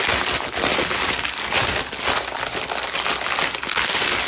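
Clear plastic packaging crinkling and rustling in irregular bursts as a bundle of bagged diamond-painting drills is pulled out of its plastic sleeve.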